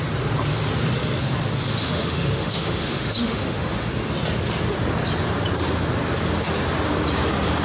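Steady low hum of road traffic with short high chirps scattered through it, and a sharp click about four seconds in and another about six seconds in.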